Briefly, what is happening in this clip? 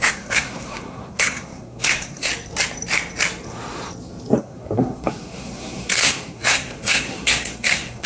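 Hand-twisted salt and pepper grinder cracking and grinding over the pot.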